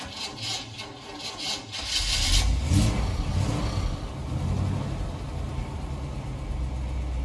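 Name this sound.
truck engine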